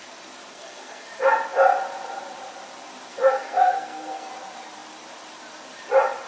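Belgian Malinois dog barking five times: two quick pairs of barks, then a single bark near the end.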